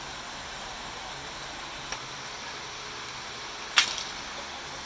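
Hockey sticks clacking at a faceoff: a faint click about two seconds in, then one loud, sharp crack about four seconds in.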